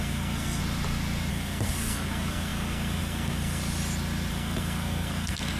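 Steady low hum in the background, with brief scratchy strokes of a stylus on a drawing tablet and a quick run of light clicks near the end.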